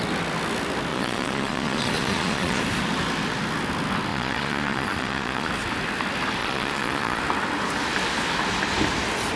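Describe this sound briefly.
Steady outdoor background noise, a low rumble with hiss, without any distinct event.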